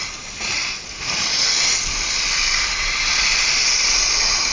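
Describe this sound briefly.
Skis sliding over snow.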